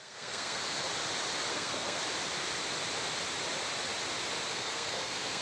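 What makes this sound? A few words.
waterfall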